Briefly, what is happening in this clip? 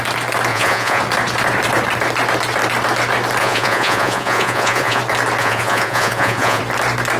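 Audience applauding, many hands clapping fast and steadily, starting abruptly right after a speech ends.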